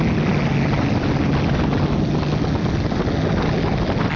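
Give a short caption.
Vehicle engine running with a steady, even drone, broken by several abrupt changes in the sound as the footage cuts between cameras.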